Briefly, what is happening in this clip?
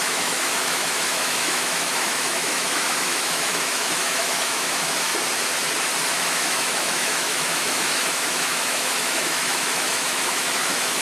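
Steady rush of running water, even and unbroken, with a faint steady hum underneath.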